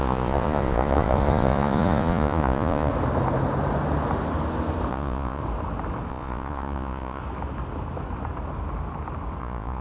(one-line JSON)
{"title": "Trams, cars, traffic light clicks", "date": "2011-11-01 15:00:00", "description": "Junction where traffic slaps over the tram rails, trams roar past and traffic lights click in their daily rhythm.", "latitude": "52.56", "longitude": "13.57", "altitude": "60", "timezone": "Europe/Berlin"}